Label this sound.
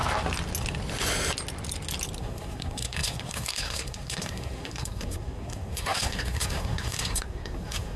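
keys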